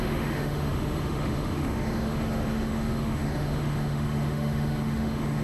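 Steady drone of a Quest Kodiak 100's PT6A turboprop engine and propeller in flight, with an unchanging low hum under the rush.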